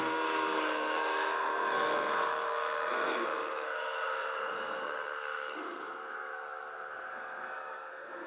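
Pilatus PC-21 turboprop trainer flying overhead: the steady whine of its engine and propeller, several tones held together, slowly fading as the aircraft draws away.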